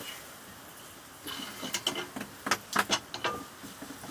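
Metal pots and utensils being handled: a short scrape, then a run of sharp clinks and knocks, after a quiet first second or so.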